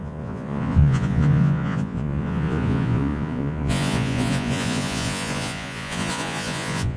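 An engine running steadily, with a loud hiss for about three seconds from the middle that starts and stops abruptly.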